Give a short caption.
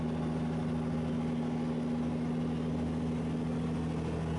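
Diesel engine and drivetrain of a LiAZ 6213.20 articulated city bus under way, heard from inside the passenger cabin as a steady, fairly loud hum.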